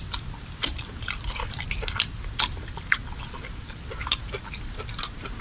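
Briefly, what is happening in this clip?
A person chewing and eating cooked pig intestine close to the microphone: many irregular sharp, wet mouth clicks.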